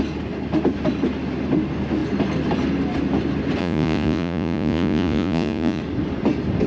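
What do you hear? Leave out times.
Track sound of a moving passenger train heard on board its last coach.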